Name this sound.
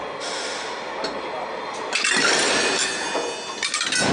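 railway wagon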